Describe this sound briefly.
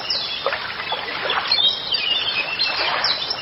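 Small birds chirping over a faint, steady outdoor hiss.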